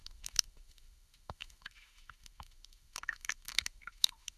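Underwater sound from a submerged camera: many irregular sharp clicks and crackles over a steady low rumble.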